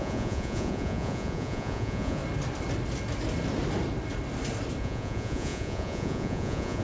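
Enclosed autorack freight cars rolling past at steady speed: a continuous rumble and rattle of steel wheels on the rails, with a few sharp clicks from the wheels and car bodies.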